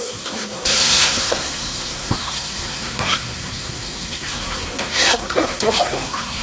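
Sweet potato stems sizzling in a wok while a metal spatula stirs and scrapes them, the sizzle getting loud about a second in. Near the end come clinks and scrapes of the spatula against the wok and plate as the stems are dished out.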